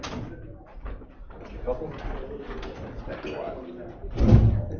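Low, untranscribed talk with handling noise at a meeting table as papers are gathered up: a knock at the start and a louder, deep thump about four and a half seconds in.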